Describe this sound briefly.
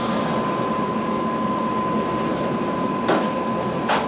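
Running noise of a Tobu 100 series Spacia electric train heard from inside the car: a steady rumble.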